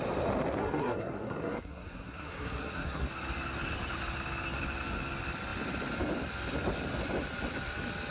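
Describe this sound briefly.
An 80cc bike's small engine running while under way.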